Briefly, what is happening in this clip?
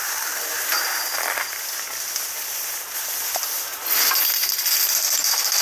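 Skis hissing over snow while being pulled up a drag lift.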